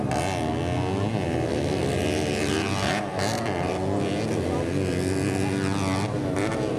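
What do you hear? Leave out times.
Modified 130 cc underbone racing motorcycles revving hard on a dirt track, several at once. Their engine pitch climbs and drops again and again as the riders open and close the throttle.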